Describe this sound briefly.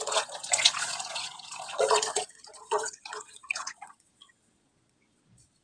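Water poured from a steel bowl over raw chicken pieces, faintly splashing and dripping off the plate into the pan below, in two spells.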